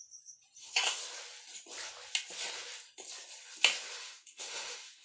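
Scraping and rustling of food being handled in a small steel pot, in several bursts, with a sharp metal clink about three and a half seconds in.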